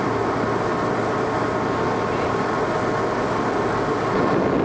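A whale-watching cruise boat's engine running steadily, mixed with a steady rush of wind and water.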